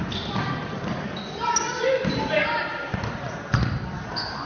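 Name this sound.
basketball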